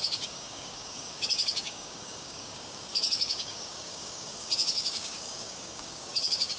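Treeshrew calling: five short, high, rapidly pulsed chattering trills, about one every second and a half, over a steady hiss.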